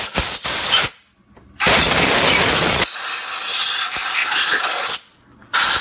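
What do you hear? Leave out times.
Compressed-air blow gun blowing drill filings out of a cracked Tecumseh engine crankcase. Air hiss comes in a string of quick short blasts.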